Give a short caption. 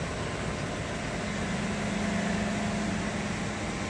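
MTWBS1300R-R two-head wide belt sander running steadily while a veneer-laminated board passes through it for a test sanding pass, an even rushing machine noise.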